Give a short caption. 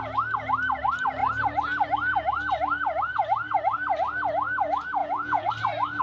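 Rescue van's siren sounding a fast yelp.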